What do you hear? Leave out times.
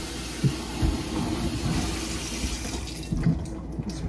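Kitchen sink tap running water into a pot of potatoes, filling it, with a few knocks along the way.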